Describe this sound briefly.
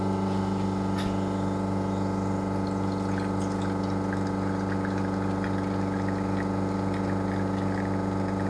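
Rotary pump of a La Pavoni espresso machine switching on sharply and running with a steady, even hum while a shot pulls, with faint spitting of coffee from a naked portafilter into the glass.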